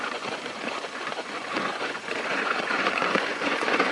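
Dog sled moving over snow: a steady hiss and scrape from the runners, a little louder from about two seconds in.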